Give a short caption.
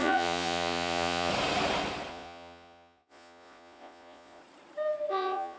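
Diesel locomotive running loudly.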